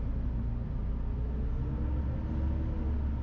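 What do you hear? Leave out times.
City bus heard from its rear seat: a steady deep engine rumble whose pitch rises and falls in slow arcs several times as the bus pulls away and changes speed.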